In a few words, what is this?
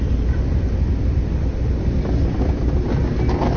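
diesel locomotive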